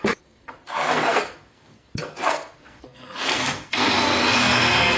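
Cordless drill driving a long 3-inch screw through a wooden ledger into the wall. A few short bursts of noise come first, then a steady whining run starts about four seconds in and steps up in pitch shortly after.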